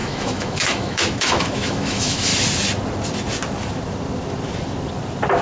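Painted wooden panels knocking against each other and the table as they are handled and stacked: three sharp knocks about half a second in, a short hiss, then two more knocks near the end.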